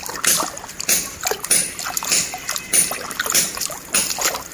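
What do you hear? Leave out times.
A hand swishing and splashing water with neem leaves in a plastic tub, many quick irregular splashes.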